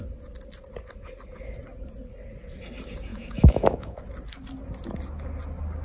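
Guinea pig nibbling and chewing a leaf, faint crisp crunching clicks. About three and a half seconds in, one loud thump, with a smaller knock just after.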